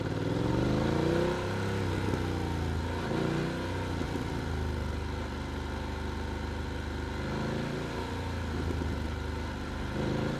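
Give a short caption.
BMW F900R parallel-twin engine and exhaust under way, pulling away several times: the pitch climbs and drops back at each upshift.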